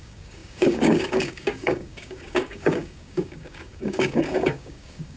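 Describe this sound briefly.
Stones being handled and set into a clear jar, knocking and scraping against pebbles and the jar wall in four short bursts of clatter.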